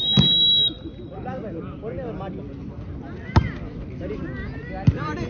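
A referee's whistle blows one short steady blast near the start, signalling the serve. Then two sharp hand strikes on a volleyball, about three and a half and four and a half seconds in, as the ball is served and played, with faint crowd voices underneath.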